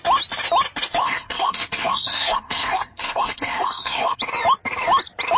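White-breasted waterhens, chicks and adults together, calling in a noisy chorus. Short rising notes repeat about twice a second, overlaid by higher arching squeals every second or two and scratchy clicking between the notes.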